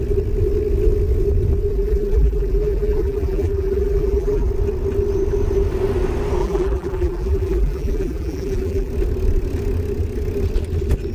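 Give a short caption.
Bicycle tyre rolling on an asphalt path, a steady hum over a low rumble, with wind buffeting the microphone.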